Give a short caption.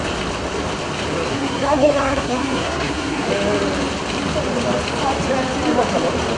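Indistinct voices of several people talking at a distance over a steady background hiss.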